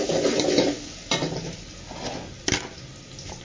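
Wooden pestle pounding garlic in a wooden mortar: a handful of dull, irregular knocks over the steady sizzle of oil frying in a pot.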